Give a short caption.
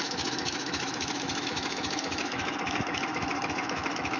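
Single-cylinder stationary diesel engine with twin flywheels running steadily under load, belt-driving a well water pump; its firing beats come fast and even.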